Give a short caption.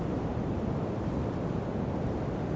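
Ocean surf.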